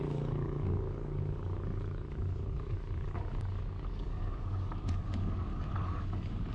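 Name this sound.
engine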